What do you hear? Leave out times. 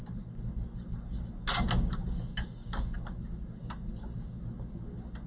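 Irregular clicks, knocks and rustles of hands handling parts and cables inside a desktop computer case.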